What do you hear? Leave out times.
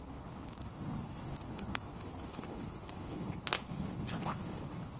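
Small campfire of dry twigs burning and crackling, with a soft low rush of flame under a dozen or so sharp, scattered pops.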